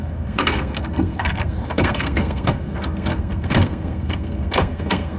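Irregular clicks and clacks of metal and plastic as an optical drive is handled and pressed into the drive bay of a desktop PC case, with one louder knock a little under three and a half seconds in.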